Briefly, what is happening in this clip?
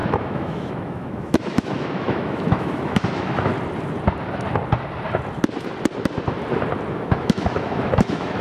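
Aerial fireworks shells bursting in quick succession: many sharp bangs and cracks over a continuous rumble.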